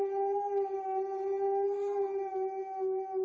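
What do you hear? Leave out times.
Alaskan Malamute howling.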